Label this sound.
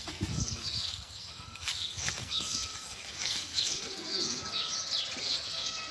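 bird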